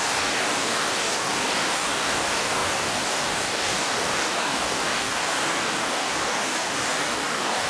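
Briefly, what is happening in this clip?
Steady rush of falling water from the Sendan-todoroki falls, a 70 m waterfall, and the cascades of its rocky stream, an unbroken even roar.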